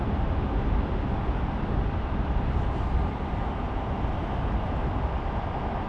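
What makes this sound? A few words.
ambient noise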